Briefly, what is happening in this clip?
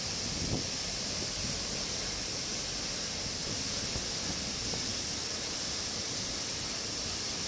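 Waterfall with a heavy flow, water pouring down onto rock in a steady rushing hiss.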